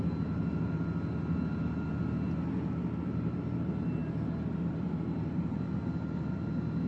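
Fire engine's diesel engine running with a steady low drone that holds even throughout.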